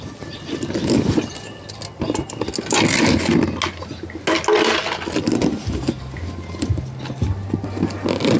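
Hands rummaging in a nylon mesh fish net inside a perforated plastic fish container, with rustling, light knocks and clicks. A plastic bag crinkles loudly about two and a half and four and a half seconds in.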